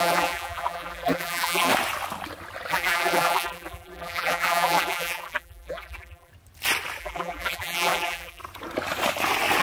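Muddy water bailed with a bucket from a shallow paddy pool: repeated scoops and pours, each making a slosh and splash, about one every second and a half, with a brief pause a little past the middle.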